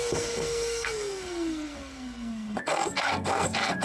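A handheld power tool's motor whines steadily, then winds down after the trigger is released, falling in pitch over about two seconds, with a few sharp clicks. Near three seconds in, a hacksaw starts rasping in quick strokes on the steel handbrake bracket.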